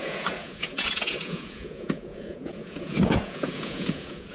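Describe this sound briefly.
Irregular clicks, knocks and clatter of small objects being handled.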